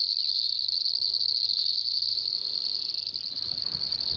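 Chorus of many frogs calling after heavy overnight rain: a dense, steady, high-pitched trilling that goes on without a break, really vocal.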